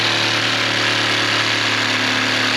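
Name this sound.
power tool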